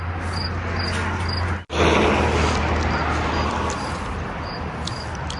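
Outdoor ambience: a steady rumble of distant traffic, with a high, short chirp repeating evenly about twice a second. The sound drops out for an instant about one and a half seconds in, then comes back slightly louder.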